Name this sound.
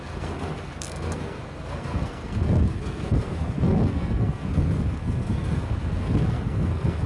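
boat engine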